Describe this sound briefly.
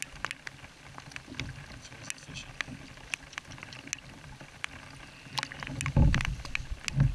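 Choppy water slapping and sloshing against a plastic sit-on-top kayak (Ocean Kayak Trident 13).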